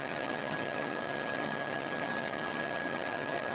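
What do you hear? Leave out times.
Aircraft engine running steadily with a constant high whine over a dense drone.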